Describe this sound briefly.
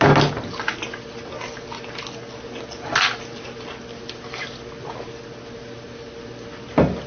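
A man drinking from a large insulated water bottle.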